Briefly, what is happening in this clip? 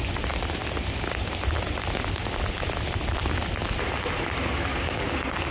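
Freezing rain falling: a steady hiss dotted with many small, sharp drop impacts ticking on hard, icy surfaces.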